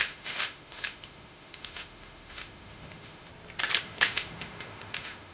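A QiYi stickerless 4-layer Super Square-1 plastic twisty puzzle being scrambled by hand: irregular plastic clicks and clacks as its layers are turned and snap into place, the loudest cluster about three and a half seconds in.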